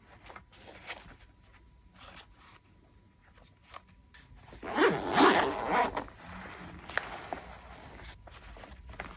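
Zipper of a Maxpedition Fatty Pocket Organizer pouch pulled open about four and a half seconds in, the loudest sound, with light clicks and rustles of handling before it and fabric rustling after it as the contents come out.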